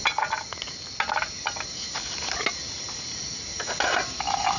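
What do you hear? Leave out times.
Night insect chorus of crickets.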